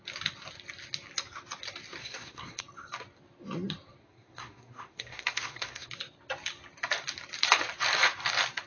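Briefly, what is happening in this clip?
Foil snack wrapper crinkling and a cardboard snack box rustling as the opened Pocky packaging is handled and folded, an irregular run of crackles and clicks that comes in two busier spells.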